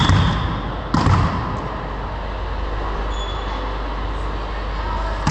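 A volleyball bounced on a hardwood gym floor: two thuds about a second apart near the start and a third near the end.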